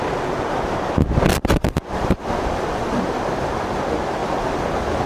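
Steady background hiss, broken about a second in by a quick cluster of five or six sharp knocks lasting about a second.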